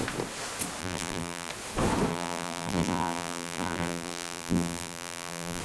wooden floor, old, creaking, footsteps, walking
Recording of me walking on a old wooden floor.